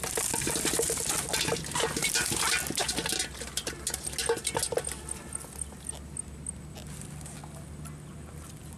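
Live fish flapping and slapping against a cast net and the hands picking them out: a quick, irregular run of taps and rustles for the first half or so, then much quieter.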